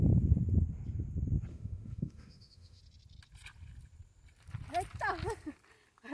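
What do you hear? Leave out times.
Wind buffeting the microphone.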